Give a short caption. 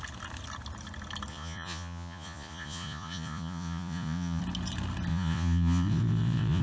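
Hot water poured in a thin stream from a stainless steel pot onto coffee grounds in a paper filter, trickling through into a glass pour-over carafe.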